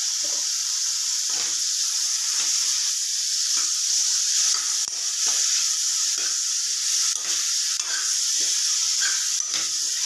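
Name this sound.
frying food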